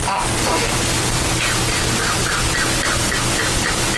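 A quick, even run of light ticks, about three or four a second, starting about one and a half seconds in, after two brief soft knocks near the start.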